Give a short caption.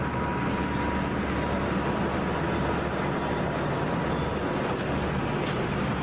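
Vintage Victorian Railways wooden passenger carriages rolling past a platform, with a steady rumble of wheels on rail.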